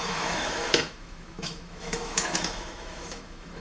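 Utility knife blade drawn along a steel ruler, slicing through oak tag card on a cutting mat: a scratchy rasp for about the first second that ends in a sharp click, then several short clicks and taps.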